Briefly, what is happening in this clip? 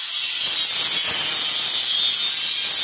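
Electric angle grinder with a cut-off disc cutting through a thin metal strip: a loud, steady, high-pitched grinding.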